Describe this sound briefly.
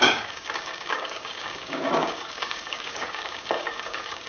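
Chicken wings deep-frying in hot oil in a stainless steel pot: a steady crackling sizzle of bubbling oil.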